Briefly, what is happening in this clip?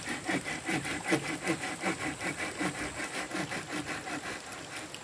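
Hand tools working timber.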